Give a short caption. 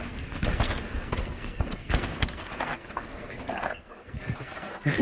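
Norco Sight mountain bike ridden fast down a dirt forest trail: tyre noise on dirt and roots, the bike rattling over bumps and wind rushing on the camera.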